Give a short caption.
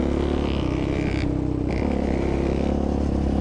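Yamaha Raptor 700R quad's single-cylinder four-stroke engine running as it is ridden along a rough dirt trail, its pitch rising and falling with the throttle, with scattered knocks and rattles over bumps.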